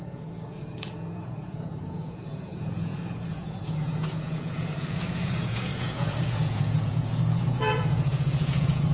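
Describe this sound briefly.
A low engine drone that grows steadily louder.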